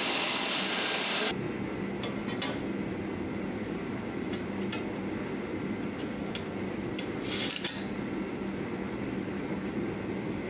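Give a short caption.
Belt grinder grinding a pattern-welded steel sword guard.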